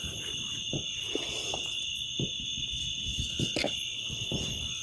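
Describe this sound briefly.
A steady, unbroken high trill of night insects, with scattered light knocks and scuffs of handling and steps on gravel.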